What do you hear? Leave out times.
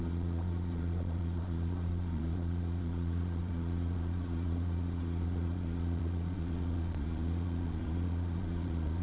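Motor of an aluminum duck boat running steadily under way.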